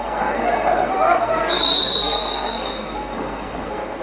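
Indoor pool arena ambience with faint distant voices. About two seconds in there is a single high, steady referee's whistle blast lasting just under a second, stopping play.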